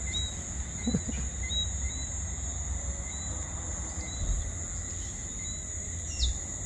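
Insects calling: a steady high-pitched trill, with short chirps repeating about twice a second, over a low rumble of wind on the microphone. It cuts off suddenly near the end.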